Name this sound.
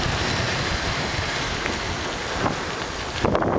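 wind noise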